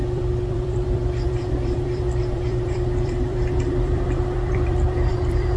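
A steady low mechanical hum with a constant mid-pitched tone, and over it faint scattered ticks of a tortoiseshell-tabby cat licking its paw while grooming.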